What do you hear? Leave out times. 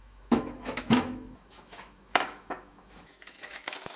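Kitchen clatter of metal tongs and a ceramic plate: a string of sharp clicks and clinks as small cakes are lifted and set down.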